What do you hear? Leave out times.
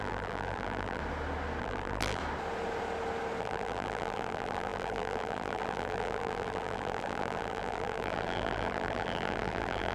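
KiHa 40-series diesel railcar idling at a station platform: a steady engine hum and drone.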